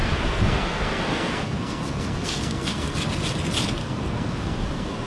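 Wind and surf rush steadily. About one and a half seconds in, that gives way to a short run of light clicks and snaps as dry sticks are laid into a lava-rock fire pit.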